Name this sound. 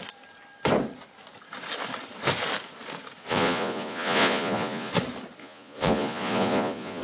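rustling vegetation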